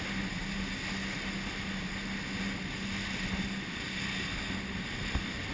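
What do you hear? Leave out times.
Motorboat under way at speed: a steady engine drone under the rush of spray and wake along the hull, with wind buffeting the microphone.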